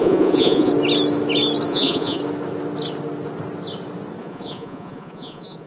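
Birds chirping in short high notes, spaced at first, with a quick flurry about half a second in and another near the end. Under them a low, steady ringing tone slowly fades out.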